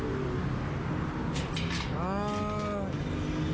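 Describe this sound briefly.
Road vehicle running through city traffic, a steady engine hum under road noise.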